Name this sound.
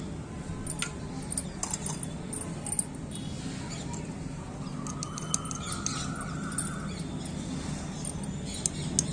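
spoon and pots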